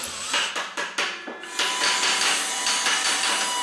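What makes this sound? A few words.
hammer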